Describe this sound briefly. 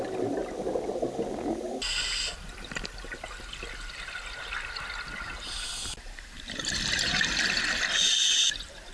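Underwater sound picked up through a camera housing during a scuba dive: a diver's regulator breathing, with exhaled bubbles rushing and gurgling in several bursts.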